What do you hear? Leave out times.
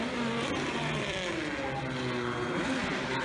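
Rally car engines revving hard through a tight chicane, the pitch climbing through the gears and dropping sharply on lifting off, several times over as the cars run through.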